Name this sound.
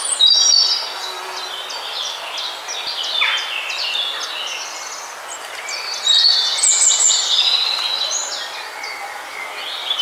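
bird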